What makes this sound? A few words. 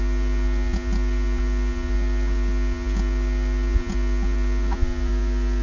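computer mouse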